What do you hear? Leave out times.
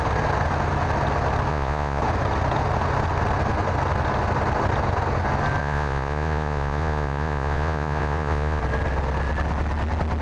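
Piston engine and propeller of a single-engine light aircraft droning steadily, heard inside the cockpit.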